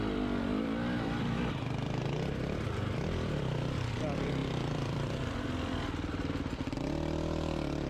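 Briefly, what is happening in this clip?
Husqvarna TE 300i two-stroke enduro motorcycle engine revving up and down continually as it is ridden over rough, rocky single track.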